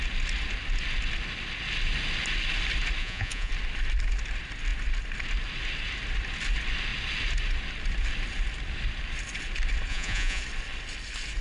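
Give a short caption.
Mountain bike descending a rough dirt trail, heard from a helmet-mounted camera: wind buffeting the microphone over a steady rush of tyres on dirt, with scattered clicks and knocks from the bike over bumps and roots.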